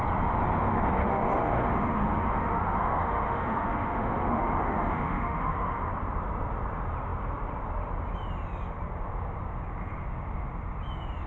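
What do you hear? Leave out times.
Outdoor ambience.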